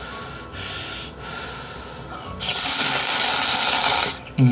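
A man slurping instant ramyeon noodles off chopsticks in one long, loud slurp starting nearly two and a half seconds in, after a shorter, softer rush of breath about half a second in. A brief low grunt follows near the end.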